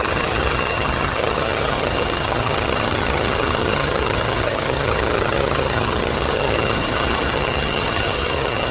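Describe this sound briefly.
Eurocopter EC135 rescue helicopter on the ground with its twin turbine engines and four-blade main rotor running.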